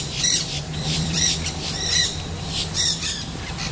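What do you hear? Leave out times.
Nanday parakeets (black-hooded parakeets) chattering.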